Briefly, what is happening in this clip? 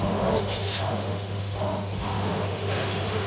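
Numatic Hetty tub vacuum cleaner running steadily with a low motor hum and rushing air, its crevice tool sucking along the carpeted stair treads.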